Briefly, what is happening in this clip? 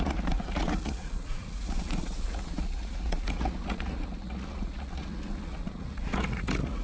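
Specialized Stumpjumper Evo mountain bike ridden along a dirt trail, heard through a camera clamped to its handlebars: a steady low rumble of tyres and mount vibration under frequent clicks and rattles over bumps.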